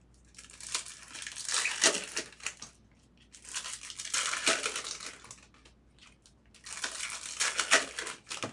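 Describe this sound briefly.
Bowman baseball card pack wrappers crinkling and tearing open.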